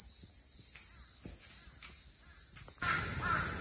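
Mountain forest ambience: a steady high-pitched chirring of insects, with a bird calling about three seconds in.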